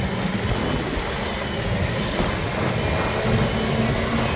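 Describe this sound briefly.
Low rumble of heavy trucks in a lorry yard.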